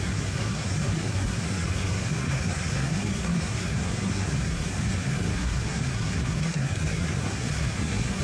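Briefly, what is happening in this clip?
Steady low rumble inside the cabin of a Boeing 737-900ER parked at the gate.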